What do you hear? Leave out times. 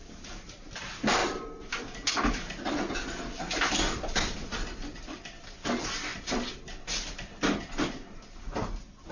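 Packages being shoved and rearranged in an overfull freezer: a steady, irregular run of clunks and knocks as the freezer door is pushed against them and will not shut.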